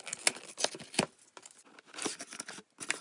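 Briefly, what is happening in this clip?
Cardboard mailing box's tear strip being ripped open by hand.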